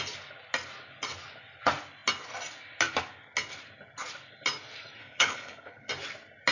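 Perforated steel skimmer spoon scraping and knocking against a stainless steel kadai about twice a second, unevenly, as tomatoes are stirred into frying onion and ginger-garlic paste. A light sizzle of the frying runs underneath.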